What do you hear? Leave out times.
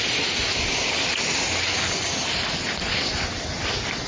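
Pop-up rotor lawn sprinkler head spraying water as it turns side to side.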